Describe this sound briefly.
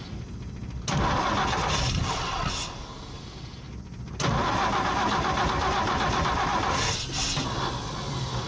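1958 Ford F100's six-cylinder engine being started over and over.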